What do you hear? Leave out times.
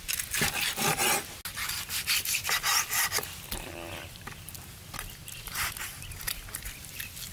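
Knife and cleaver cutting a cooked pig's head on a chopping board: blade scraping and slicing through skin and meat, broken by irregular sharp chops.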